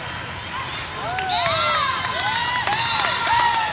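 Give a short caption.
Volleyball play on an indoor sport court.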